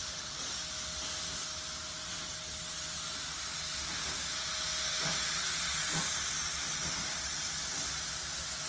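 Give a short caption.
Steam locomotive approaching slowly.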